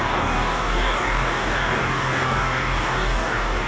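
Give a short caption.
Semi truck's diesel engine running at low speed, heard from inside the cab as the rig creeps forward.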